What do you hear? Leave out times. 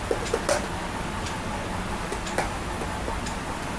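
A screwdriver clicks and scrapes against the screws of a plastic aquarium air pump's casing as they are undone. It gives a scatter of sharp ticks and taps.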